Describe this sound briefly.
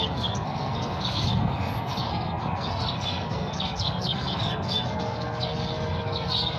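A flock of birds chirping in a dense, unbroken chorus as they settle to roost for the night.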